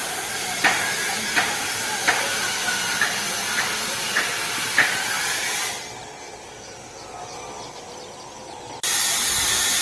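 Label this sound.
footsteps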